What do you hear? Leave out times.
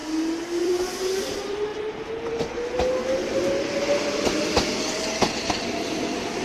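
Ichibata Electric Railway 3000-series electric train (set 3005F) accelerating away from a station.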